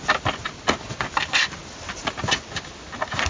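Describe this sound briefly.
A kitten's claws scratching and tapping on the cardboard floor of a box as it paws and scrambles: a faint, irregular run of short scratches.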